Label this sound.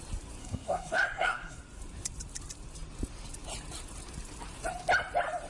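dog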